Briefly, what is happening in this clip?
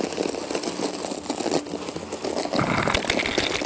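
Gravel pouring out of a bag into a trench onto a corrugated drain pipe: a steady rush of many small stones clicking and rattling.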